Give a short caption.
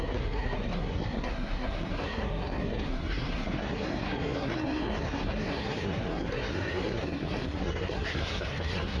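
Freight cars (covered hoppers, a gondola and autoracks) rolling past on the rails: a steady, unbroken rumble of steel wheels on track.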